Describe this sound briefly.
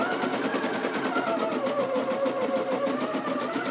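Pfaff 300e embroidery machine running after being restarted, stitching out a design: rapid, even needle strokes over a motor whine that wavers in pitch as the hoop moves.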